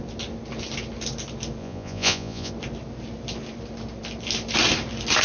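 Thin plastic bag crinkling and rustling as a raw beef steak is pushed into it, starting about four and a half seconds in and growing louder. Before that, only light handling clicks, one sharper click about two seconds in.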